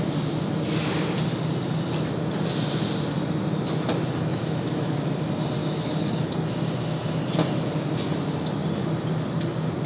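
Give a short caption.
Impeller bag-filling line running with a steady low machinery drone, overlaid by repeated short hisses of compressed air from the pneumatic actuators at irregular intervals as an ABB robot places empty bags on the filling spouts.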